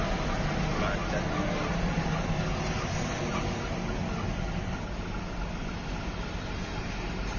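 Truck engine running, heard from inside the cab while the truck crawls through traffic; the steady low engine noise eases slightly toward the end.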